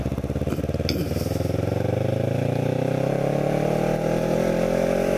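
Kawasaki Ninja 650R's parallel-twin engine accelerating under throttle, its pitch rising steadily, then dropping sharply near the end as the rider shifts up a gear.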